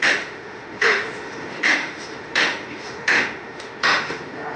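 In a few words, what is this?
meat cleaver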